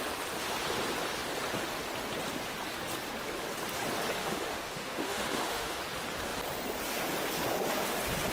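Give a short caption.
Small river waves lapping on a gravelly shore, washing in one after another.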